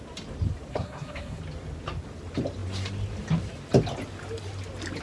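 Water dripping and slapping around a small fishing boat, with scattered light knocks and clicks and a faint low hum underneath.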